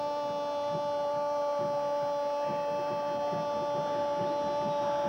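Spanish-language football commentator's long, drawn-out 'goool' cry, one voice held on a single steady pitch, calling a goal.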